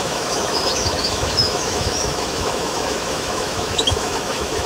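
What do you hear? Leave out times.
Small birds chirping and twittering: many short, high calls scattered throughout, over a steady low background hum.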